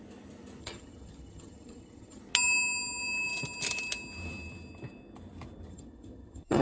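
A single bell-like ding about two and a half seconds in, ringing and fading over about two seconds: a timer chime signalling that the baking time is up. A faint click comes about a second in, and light metallic clinks follow shortly after the ding.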